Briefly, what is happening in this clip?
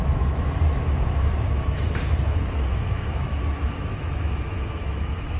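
Hangzhou Metro Line 19 train running past the platform: a loud, steady low rumble of wheels and traction that slowly fades.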